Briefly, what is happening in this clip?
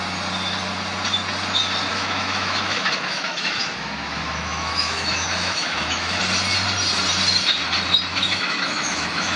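Heavy diesel earthmoving machinery at work: the engine runs throughout, its low note shifting in steps.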